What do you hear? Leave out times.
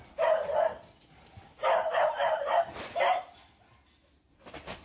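Dogs barking in play.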